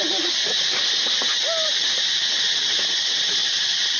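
A steady high insect drone, with a few short, soft rising-and-falling calls from a baby macaque.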